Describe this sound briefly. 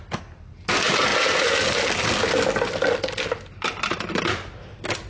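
Dry cereal poured into a storage container: a dense rattling hiss in three long pours.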